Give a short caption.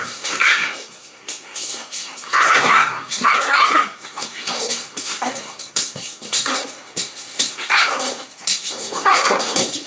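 Play barking from a pitbull and a King Charles spaniel romping together, in short irregular bursts with pauses between.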